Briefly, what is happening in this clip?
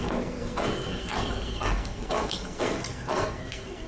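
Close-up eating sounds: chewing with irregular wet mouth clicks and smacks, and the soft crackle of fried puri being torn by hand over a steel plate.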